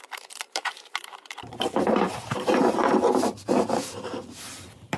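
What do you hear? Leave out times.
Hands handling wooden workshop parts on a bench.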